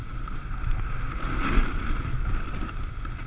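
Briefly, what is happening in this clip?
Wind buffeting an action camera's microphone during a fast downhill run on snow, a steady low rumble that swells a few times, with the hiss of snow sliding underfoot.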